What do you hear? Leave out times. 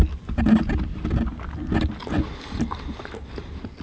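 A person chewing a mouthful of hamburger close to the microphone: irregular soft mouth clicks and smacks over a low steady room rumble.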